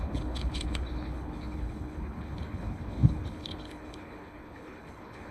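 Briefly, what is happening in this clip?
Small wire brush scrubbing a Land Rover bonnet latch, in runs of quick scratching strokes, to clear caked old grease and dirt that have left the latch stiff.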